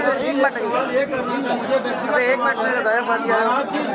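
Speech only: several people talking at once, overlapping voices in a room.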